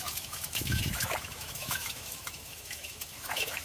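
Small splashes and drips with scattered light clicking taps as a woven bamboo fish trap is shaken out over an aluminium pot of water holding live shrimp and small fish. There is a brief low sound about a second in.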